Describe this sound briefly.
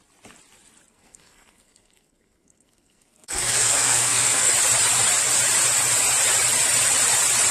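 Marinated beef tapa sizzling in a frying pan.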